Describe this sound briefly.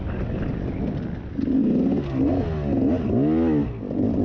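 Dirt bike engine being ridden hard, its pitch climbing and falling over and over as the throttle is worked through the gears. The level dips briefly each time the rider rolls off, several times over.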